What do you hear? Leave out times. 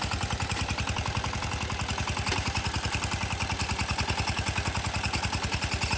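Two-wheel power tiller's single-cylinder diesel engine running steadily with a fast, even chugging, while the machine is worked through deep, wet paddy mud.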